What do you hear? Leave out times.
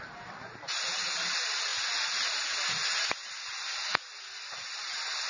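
Steam locomotive blowing off steam.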